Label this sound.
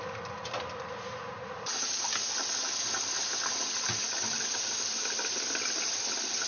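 water tap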